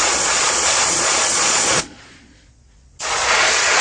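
Airbrush spraying paint onto a fishing lure, a steady hiss of air. It cuts off sharply about two seconds in and starts again a second later.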